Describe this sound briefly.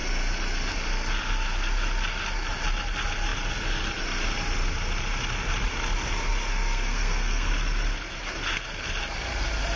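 Go-kart engine running at speed, heard from the driver's seat, its pitch rising and falling as the revs change through the corners.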